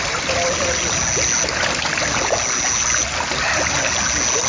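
Pond water with a steady watery hiss and faint scattered small splashes and pops, as catfish rise to take floating feed pellets. A high thin whine comes and goes about every second and a half.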